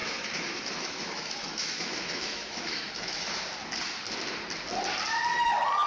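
Step team stepping: a dense patter of stomps and hand claps with thuds. About five seconds in, the audience starts screaming and cheering, growing louder.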